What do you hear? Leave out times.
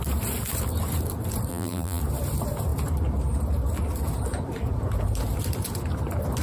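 Steady rain patter with many scattered sharp ticks over a low, even rumble.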